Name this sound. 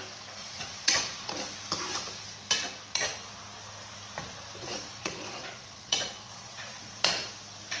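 stirring pan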